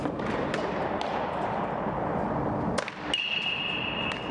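Sharp knocks and pops in an indoor batting cage, among them a pitch smacking into the catcher's mitt. About three seconds in, a sharp metallic strike is followed by a high ringing ping that holds for over a second.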